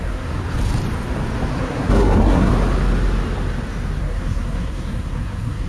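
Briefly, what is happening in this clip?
Outdoor ambience: a steady low rumble.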